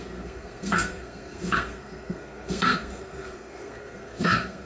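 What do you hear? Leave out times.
Kitchen knife cutting vegetables on a wooden chopping board.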